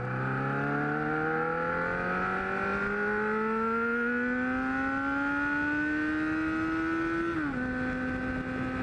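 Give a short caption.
Kawasaki Z1000's inline-four engine with a 4-into-1 exhaust, pulling steadily in one gear under throttle.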